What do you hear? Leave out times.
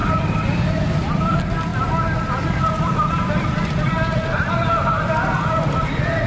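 Many motorcycle engines running together as a large rally rolls past, a steady dense rumble.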